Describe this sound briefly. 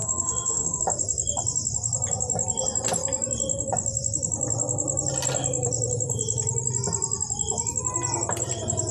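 Crickets trilling in a steady high-pitched drone.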